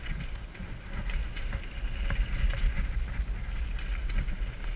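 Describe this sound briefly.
Mountain bike descending a dirt forest trail: tyres rolling over dirt and leaves, and the bike rattling over bumps, under a steady low wind rumble on the helmet camera's microphone.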